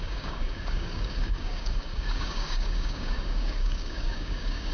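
Whitewater river rapids rushing around a kayak's hull, with a steady low rumble on the microphone.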